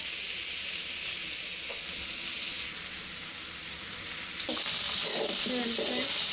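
Chopped okra sizzling in a little oil in an aluminium kadai while it is stirred with a spatula. The sizzle is a steady high hiss that grows louder about four and a half seconds in as the pieces are turned.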